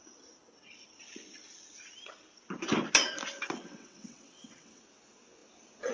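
A man falling onto a concrete driveway beside a basketball hoop's base: a sudden burst of knocks lasting about a second, about two and a half seconds in, and a shorter noise about five and a half seconds in, over the steady high hiss of a security camera's microphone.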